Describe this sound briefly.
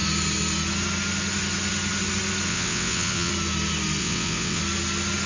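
Small high-speed electric rotary tool running steadily while polishing a small metal part.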